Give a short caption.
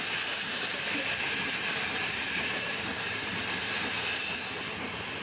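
Milking parlor machinery running: a steady, loud hiss and rumble from the milking machines' air and vacuum system.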